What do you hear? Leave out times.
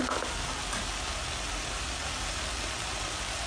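Ground pork and wood ear mushroom filling sizzling steadily in a frying pan.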